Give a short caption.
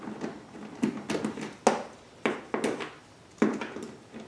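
Irregular clicks, taps and knocks of a hand tool and hands working on a generator's plastic side cover as its small bolts are removed and the cover is worked loose.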